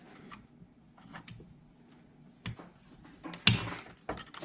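Light clicks and knocks of hands pushing hose fittings onto a plastic cold air intake tube, with a sharper, louder knock and scrape about three-quarters of the way through.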